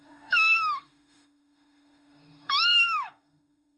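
A cat meowing twice, each meow about half a second long and rising then falling in pitch, over a faint steady hum.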